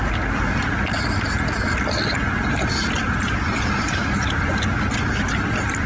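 A French bulldog–pug mix chewing fresh garden peas, with irregular sharp crunches. Under it runs a steady low rumble from inside the car.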